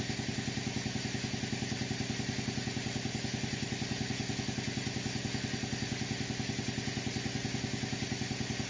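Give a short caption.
Band sawmill's engine running steadily without cutting, an even mechanical hum with a fine regular pulse.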